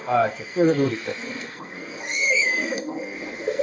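Pigeons cooing in a loft, a low pulsing murmur, with one short high chirp from another bird about halfway through.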